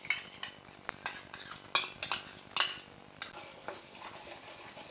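Irregular clinks and scrapes of a spoon stirring whisked yogurt in a steel bowl. The yogurt is then stirred with a spatula into hot onion-tomato masala in a kadai, which sizzles softly.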